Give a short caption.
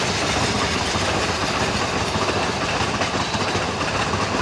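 Metre-gauge passenger train hauled by an EMD diesel locomotive.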